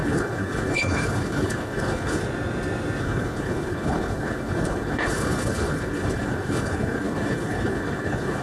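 Metal door of a commercial deck oven pulled open with one sharp clank, then a lighter knock as a ramekin is set down on the oven's stone floor, over a steady hum.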